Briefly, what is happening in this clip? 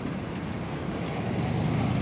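Freight train of covered hoppers and tank cars rolling past.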